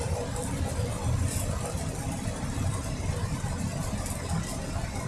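Steady low rumble of a vehicle driving at highway speed on a wet road, heard from inside the cab: engine and tyre noise.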